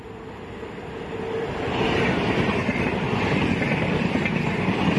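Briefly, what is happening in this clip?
WAP4 electric locomotive hauling an express passenger train, approaching and passing at speed.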